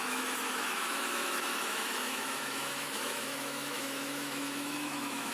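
Diesel engine of a log-laden Tata truck running steadily under load as the truck crawls through mud, its note rising slightly midway.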